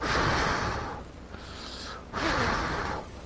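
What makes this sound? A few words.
noodle slurping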